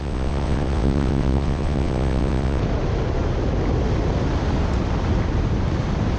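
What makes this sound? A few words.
vehicle road noise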